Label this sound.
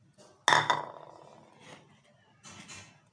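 bowl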